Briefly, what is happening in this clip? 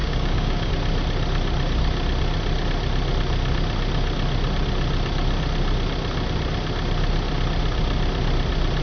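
Ford Transit 2.2 TDCi four-cylinder common-rail turbodiesel cold-started at −4 °C after standing two weeks outside.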